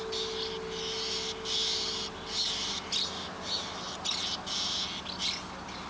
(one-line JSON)
{"title": "Rue du Vieux Bourg, Sauveterre-la-Lémance, France - Swallows - Hirondelles", "date": "2022-08-21 18:30:00", "description": "Tech Note : Sony PCM-M10 internal microphones.", "latitude": "44.59", "longitude": "1.01", "altitude": "502", "timezone": "Europe/Andorra"}